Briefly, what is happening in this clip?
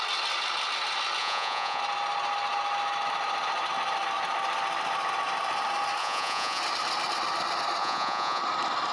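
Recorded EMD 8-567 diesel engine sound played by a model locomotive's DCC sound decoder through a small speaker, with no deep bass.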